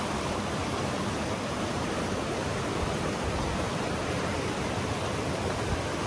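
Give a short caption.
Rushing water, loud, steady and even, with no change over the whole stretch.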